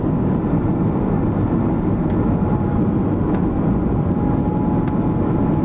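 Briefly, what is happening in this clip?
Airbus A330 cabin noise on final approach, heard from a seat beside the wing: the steady rush of the engines and airflow.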